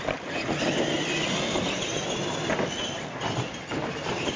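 Radio-controlled monster trucks racing at full throttle, motors and gears whining, with a few knocks as a truck hits a ramp and lands.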